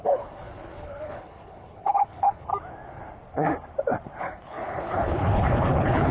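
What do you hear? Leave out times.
A small dog gives a few brief, faint whimpers and yips.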